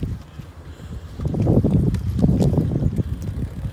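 Wind buffeting the microphone on a moving bicycle, an uneven low rumble that drops away about half a second in and builds again after about a second and a half.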